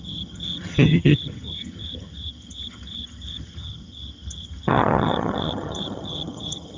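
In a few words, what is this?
crickets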